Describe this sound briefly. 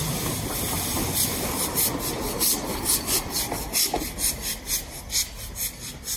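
Steam-hauled train passing close.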